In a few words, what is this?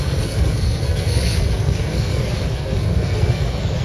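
freight train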